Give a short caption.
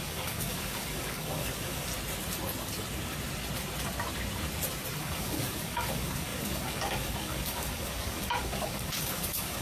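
Round dough cakes frying in a pan over a wood fire: a faint steady sizzle.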